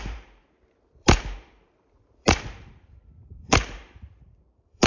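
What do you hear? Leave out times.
Non-lethal 10x28 self-defense pistol firing rubber-bullet rounds.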